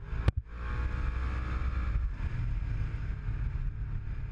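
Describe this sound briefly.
Polaris RZR 900 side-by-side engine running on the move, its pitch repeatedly rising and falling with the throttle over a heavy low rumble. Sharp knocks and rattles come now and then as it rides over a rough dirt track.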